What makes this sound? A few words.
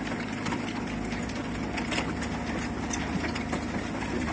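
crusher bucket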